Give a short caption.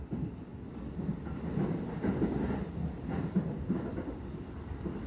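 Commuter electric train running at speed, heard from inside the passenger car: a steady rumble of wheels on rail with scattered rail-joint clicks.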